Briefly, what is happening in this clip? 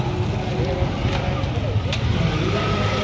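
Crowd noise.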